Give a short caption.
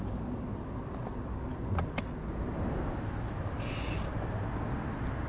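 Steady wind and road rush on the microphone of a moving bicycle.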